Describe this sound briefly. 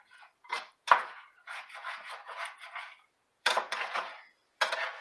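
A slotted cooking spoon scraping and clattering against a stainless steel pot in irregular strokes as ground turkey is stirred and broken up, with a few sharp knocks among them.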